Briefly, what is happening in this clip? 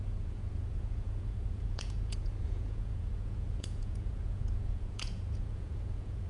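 Homemade butterfly knife with roller-chain handles clicking as it is handled.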